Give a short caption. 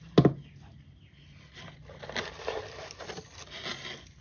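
Plastic shrink-wrap crinkling and tearing as it is pulled off a cardboard box, with scrapes and taps against the cardboard.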